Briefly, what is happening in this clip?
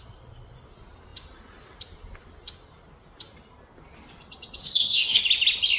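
Repeated high-pitched outdoor animal calls.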